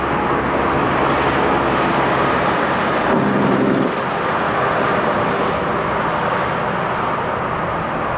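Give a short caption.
Car driving on a paved training pad: steady engine and tyre noise with an even hiss.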